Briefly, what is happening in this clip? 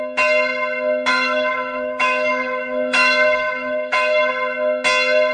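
Bronze church bell swinging in its timber frame, heard up close in the bell tower.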